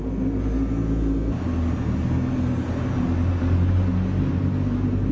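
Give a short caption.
Chevy Cruze engine running as the car drives.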